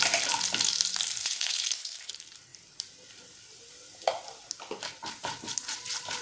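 Peanuts, dals and curry leaves frying in oil in a nonstick pan, sizzling as a wooden spatula stirs them. The sizzle dies away about halfway through. Then the spatula clicks and scrapes against the pan as turmeric powder is stirred in.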